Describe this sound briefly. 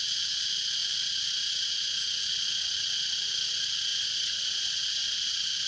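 Steady high-pitched chorus of insects, a continuous rapid trill that does not let up.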